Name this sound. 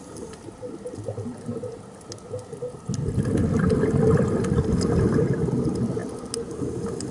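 scuba bubbles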